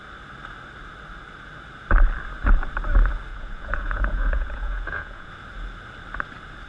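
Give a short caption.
Muffled water sloshing and knocking against an inflatable raft, over a steady hiss.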